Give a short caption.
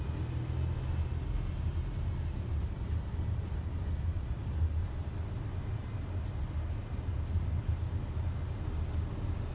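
Cabin sound of a Wright StreetLite single-deck bus with a Mercedes-Benz OM934 four-cylinder diesel, running at low, steady revs.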